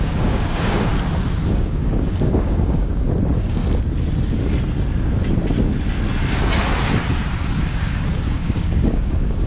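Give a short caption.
Wind buffeting the microphone of a bicycle-mounted camera as the bike rides along: a loud, steady low rumble.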